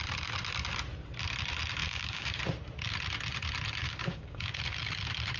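Fast two-handed typing on a stock, unmodded Feker Alice 80 gasket-mounted mechanical keyboard: a quick, dense clacking of keys in four runs with short pauses between. The sound is a bit thin.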